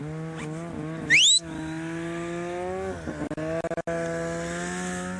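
Snowmobile engine idling steadily, its pitch wavering slightly. About one and a half seconds in there is a brief, loud, high whistle-like tone that rises quickly in pitch.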